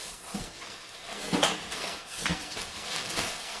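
Large cardboard shipping box being handled: flaps rustling and scraping, with several knocks spaced about a second apart.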